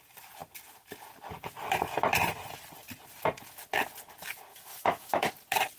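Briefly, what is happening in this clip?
A metal fork clinking and scraping against a glass bowl while stirring a thick batter of mashed sweet potato and oat flour. Irregular taps, some coming in quick runs.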